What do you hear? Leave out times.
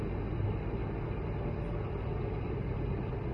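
Steady cabin drone of an Airbus A220-100 in its departure climb: the Pratt & Whitney PW1500G geared turbofan engines and the rush of air past the fuselage, heard inside the cabin as an even, deep rumble.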